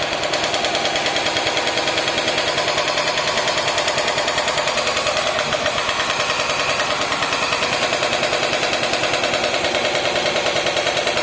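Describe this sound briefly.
Hydraulic rock breaker on a Caterpillar backhoe loader hammering its chisel into rock, a rapid, steady run of loud impacts.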